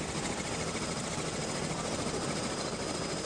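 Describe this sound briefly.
Helicopter in flight: steady, unbroken engine and rotor noise.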